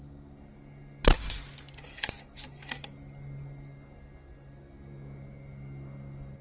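A single shot from a .25 caliber pre-charged pneumatic air rifle, a sharp report about a second in, followed by two or three lighter clicks about a second later. A steady low hum runs underneath.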